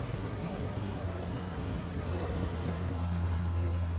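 Steady rush of turbulent, churning river water below a dam, with a steady low rumble underneath that grows stronger about a second in.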